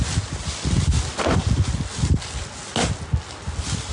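A cotton blouse being shaken and flapped open, the fabric giving two sharp snaps about a second and a half apart, with rustling and handling of the cloth between them.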